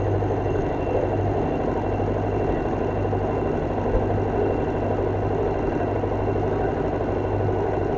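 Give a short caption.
Usha Janome Allure DLX electric sewing machine running steadily while stitching a darn over a tear in cloth, its motor whining at an even speed.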